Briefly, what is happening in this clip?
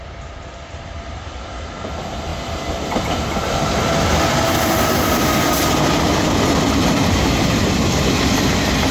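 Regional passenger train pushed by an electric locomotive at its rear passes on the line below.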